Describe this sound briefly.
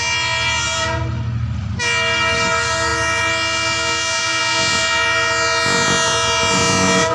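A railway locomotive's chord air horn sounds three long blasts.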